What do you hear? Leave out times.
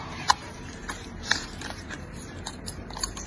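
A person biting and chewing a piece of braised pig's trotter, with wet smacks and sharp mouth clicks scattered throughout.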